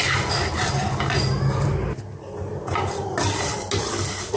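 Coriander seeds being stirred with a wooden spatula in a dry non-stick frying pan, the seeds rattling and the spatula scraping across the pan in repeated strokes. There is a brief lull about halfway through.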